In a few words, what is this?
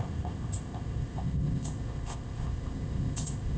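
clicking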